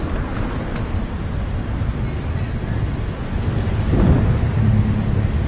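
Street traffic noise with a low rumble of wind on the microphone, recorded from a moving bicycle. About three and a half seconds in, a passing motor vehicle's steady engine hum grows louder.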